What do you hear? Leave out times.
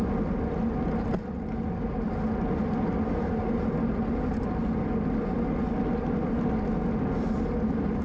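Steady rush of wind and road noise from a road bicycle ridden at race speed, with a constant low hum underneath.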